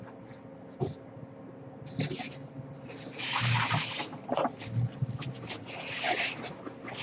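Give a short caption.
Packing paper and a cardboard box being handled as the box is unpacked: scattered bursts of rustling and crinkling.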